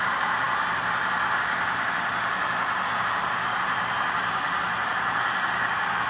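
Model freight train of hopper cars rolling along the track: a steady, even whir with no separate clicks or knocks.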